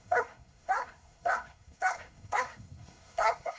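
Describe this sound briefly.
A puppy barking at a helper during bite-work agitation.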